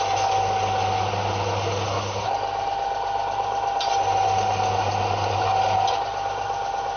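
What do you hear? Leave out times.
Bench sander switched on and running.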